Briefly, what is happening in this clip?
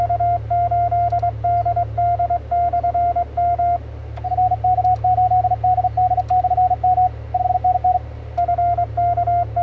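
Morse code (CW) tones from an amateur HF transceiver.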